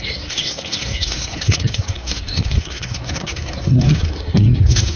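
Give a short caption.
Aluminium foil crinkling as it is pressed over small glasses.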